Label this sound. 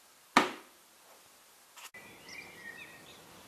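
birds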